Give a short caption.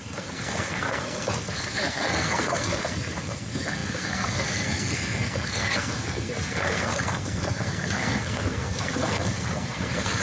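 Small wooden fishing boat's engine running steadily at a low hum, with wind and water sloshing around the hull and the shallows.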